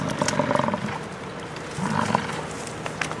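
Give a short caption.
American bison bull bellowing.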